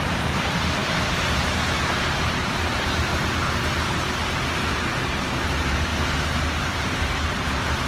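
Steady rain falling, an even hiss over a low rumble.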